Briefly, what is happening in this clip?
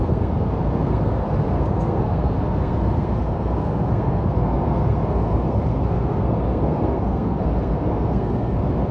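Steady low rumble and rushing noise aboard a car ferry under way as it comes into port, with a faint steady high tone running through it.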